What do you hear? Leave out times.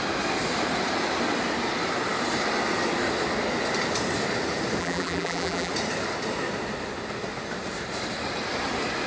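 Long container freight train rolling past close by: steady noise of the wagons' wheels on the rails.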